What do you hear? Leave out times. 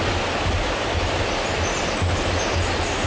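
Steady rush of a forest creek.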